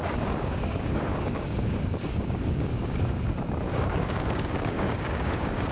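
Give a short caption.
Wind buffeting the microphone of a moving motorcycle, a loud, steady rush.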